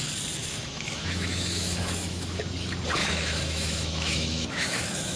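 Baitcasting reel being cranked to retrieve a Texas-rigged soft plastic worm: a faint steady low whir that starts about a second in and stops near the end, with a sharp tick about three seconds in.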